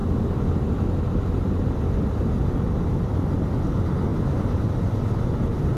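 Steady wind rush buffeting the microphone of a camera on a motorcycle at road speed, with the bike's engine and tyre noise running underneath.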